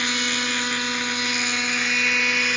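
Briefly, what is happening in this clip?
Thunder Tiger Raptor 50 RC helicopter in forward flight: its .50-size nitro glow engine and rotor running with a steady high-pitched whine, swelling and easing slightly as it moves about the sky.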